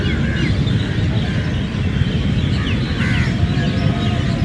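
Outdoor ambience: birds chirping in short gliding calls over a steady low rumble.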